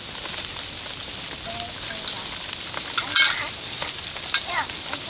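Food sizzling as it cooks over a fire, a steady hiss with a sharp clack about three and a half seconds in, the loudest moment.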